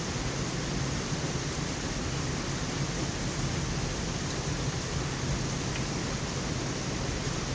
Soundscapes > Nature
A six minute rainshower and thunder booming and rumbling soundtrack.